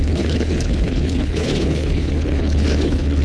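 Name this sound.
car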